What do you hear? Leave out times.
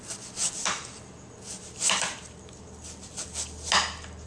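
Chef's knife cutting a peeled white onion.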